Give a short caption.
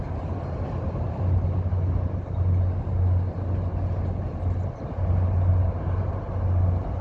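Diesel-hauled MBTA commuter train running slowly across the drawbridge.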